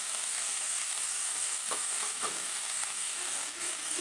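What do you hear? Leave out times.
Vegetables frying in a metal wok with a steady sizzle, as a spatula stirs them and scrapes against the pan with a few short clicks.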